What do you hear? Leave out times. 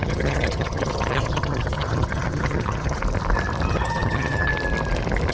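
Pot of curry crab bubbling quietly.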